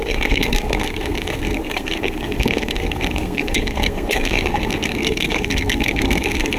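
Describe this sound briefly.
Continuous rumble and rattle of a fast ride down a leaf-covered forest trail, picked up by a mounted action camera, with many small clicks and a few sharp knocks from bumps.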